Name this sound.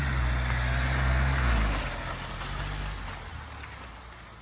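car engine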